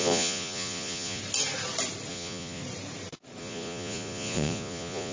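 Marinated chicken in green coriander paste sizzling in oil in a metal kadhai while a metal spatula stirs it, with sharp clicks of the spatula against the pan at the start and about a second and a half and two seconds in. The sound cuts out briefly a little past halfway.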